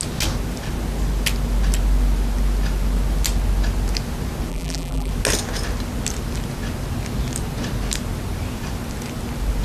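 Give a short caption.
Small plastic toy building bricks clicking as they are handled and pressed together, in scattered irregular clicks with a few sharper snaps.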